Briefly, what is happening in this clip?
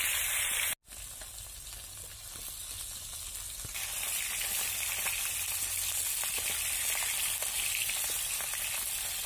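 Fish pieces frying in hot oil in an iron kadai.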